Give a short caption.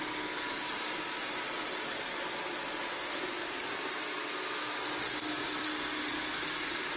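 iRobot Roomba 675 robot vacuum running a spot clean over fine sand on a hard floor: a steady whir of its vacuum motor and brushes.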